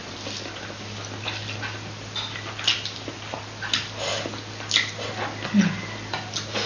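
A person chewing and smacking while eating rice and tempeh with the fingers, with soft irregular clicks of mouth and fingers on the plate. A faint steady low hum runs underneath.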